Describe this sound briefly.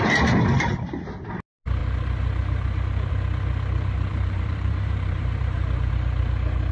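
Loud, uneven mechanical noise with sharp knocks as a tracked excavator on a lowboy trailer tips the trailer up. After a short break this gives way to a steady, low diesel engine drone from a mobile crane lifting a boat.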